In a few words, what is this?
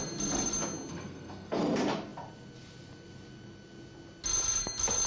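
telephone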